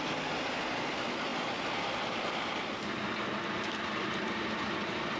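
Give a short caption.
Steady road and wind noise with a low engine hum from a moving vehicle.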